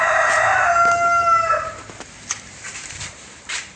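A single long animal call, held at a steady pitch for about two seconds and dipping slightly as it ends, followed by a few faint clicks.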